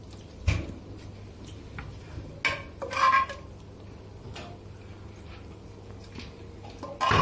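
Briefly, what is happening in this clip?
Intermittent clinks and knocks of a metal ladle against a cooking pot and baking tray as hot sauce is spread over cauliflower.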